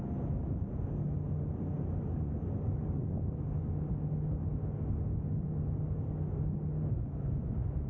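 Rigid inflatable boat under way at speed: a steady low engine hum under heavy wind noise on the microphone.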